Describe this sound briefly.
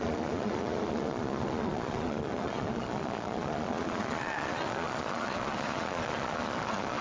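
Small ride-on park train running steadily along its track, heard from aboard a passenger car: a continuous rumble and rattle of the wheels and cars, with a steady hum.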